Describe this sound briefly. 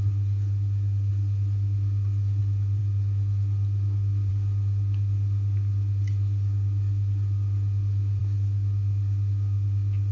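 Steady low electrical hum from a LiPo-battery-powered induction heater driving its copper work coil: one unbroken tone with faint higher overtones.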